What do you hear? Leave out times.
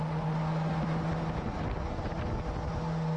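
Boat motor running at speed. Its pitch drops and climbs back several times as the throttle is eased and opened again, over a steady rushing noise.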